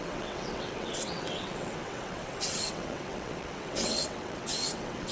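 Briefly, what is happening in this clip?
Aerosol spray-paint can hissing in short bursts.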